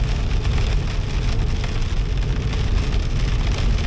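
Rain hitting the windscreen and body of a moving car, over a steady low rumble of tyres on the wet road and the engine, heard from inside the cabin.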